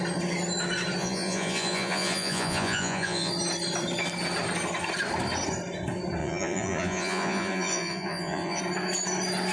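Caterpillar D6 crawler bulldozer working under load. Its diesel engine drones steadily, and its steel tracks squeal as it pushes earth and broken sandstone with the blade.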